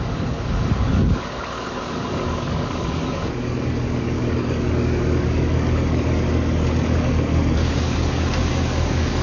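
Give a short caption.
Diesel engines of farm machinery running steadily, heard in several short clips joined by abrupt cuts.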